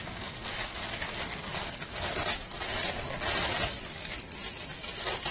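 Packaging crinkling and rustling as a parcel is unwrapped by hand, in several soft, irregular bursts.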